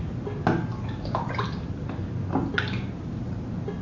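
Soup being ladled into a bowl: a few soft clinks of a ladle against the bowl, with broth dripping.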